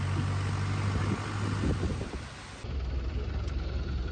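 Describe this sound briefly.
Boat engine running steadily, a low drone under wind and water noise.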